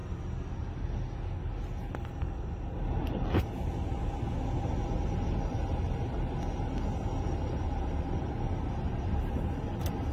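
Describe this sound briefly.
Steady low rumble of a car driving on a rain-flooded road, heard from inside the cabin: engine and tyres on the wet road.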